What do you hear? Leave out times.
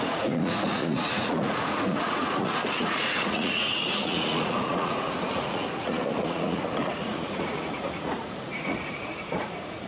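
Train running at speed, heard from an open window of a steam-hauled coach as a loud, steady rush.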